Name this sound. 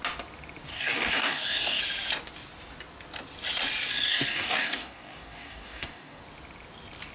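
CD tray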